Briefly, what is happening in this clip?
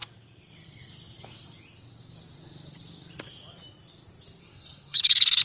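Crescent-chested babbler (tepus pipi perak) singing.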